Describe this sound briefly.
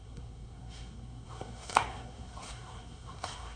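Chef's knife chopping bell pepper on a wooden cutting board.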